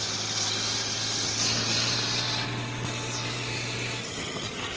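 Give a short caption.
Valmet 128 tractor's diesel engine running steadily as the tractor moves slowly past.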